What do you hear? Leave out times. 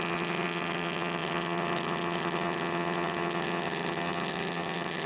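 Thermal fogging machine's pulse-jet engine running.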